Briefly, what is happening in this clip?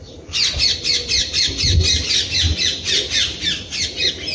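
Potting soil being tipped from a plastic bucket into a clay pot and pressed down by hand, with soft thuds and rustles. Birds chatter in rapid high trains of calls over it, coming and going throughout.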